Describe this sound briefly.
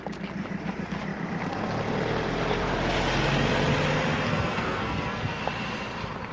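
A van drives slowly past.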